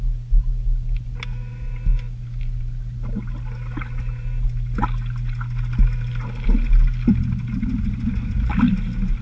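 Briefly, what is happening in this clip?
Underwater sound.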